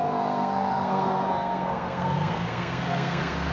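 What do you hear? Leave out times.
Several cars accelerating away one after another, their engines climbing in pitch and dropping at each gear change.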